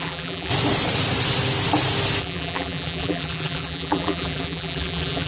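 Wooden spatula stirring boiled potato chunks through masala in a non-stick kadai: a few short knocks and scrapes against the pan, spaced out, over a steady low hiss.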